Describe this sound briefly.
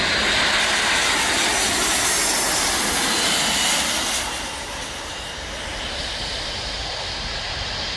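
Boeing C-17 Globemaster III's four Pratt & Whitney F117 turbofans on final approach.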